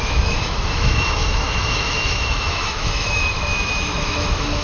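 MD 530-series light helicopter in flight: steady low rotor and engine noise under a high turbine whine, which climbs in pitch over the first second or so and then sags slightly.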